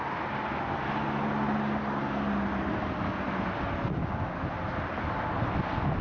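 Fire engine approaching on the road, its siren winding down in one slow falling tone, over engine and traffic noise.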